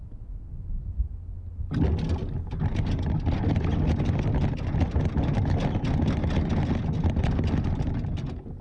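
Riding lawn tractor being towed across a bumpy lawn: a dense clattering rattle of its body and a rumble of its tyres on the grass start about one and a half seconds in and die away about a second before the end.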